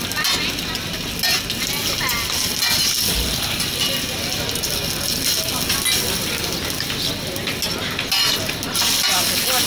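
Thai roti banana pancake with egg sizzling on a flat round griddle. Scattered clicks and scrapes of a metal fork and spatula on the griddle as the pancake is folded.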